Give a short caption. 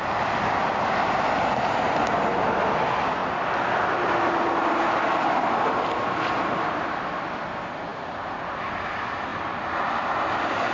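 Motorway traffic: heavy lorries and cars driving past at speed, the tyre and engine noise swelling and fading as each vehicle goes by.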